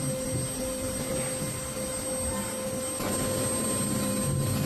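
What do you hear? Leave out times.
A4 DTF printer being switched on.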